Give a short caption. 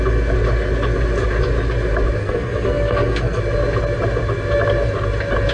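Deutz-Fahr 5100G tractor engine running, heard from inside the cab, with scattered rattles and clicks.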